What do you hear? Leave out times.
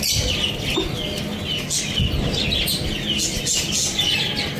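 A young rooster pecking and rummaging with its head inside a clay pot: a dense run of short scratchy pecks and rustles, with a few clucks.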